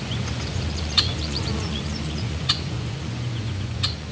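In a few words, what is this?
footsteps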